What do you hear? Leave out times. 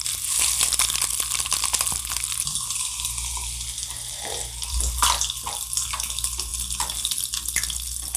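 Cider-flavoured popping candy powder fizzing and popping in glasses of water: a steady hiss full of small crackling pops.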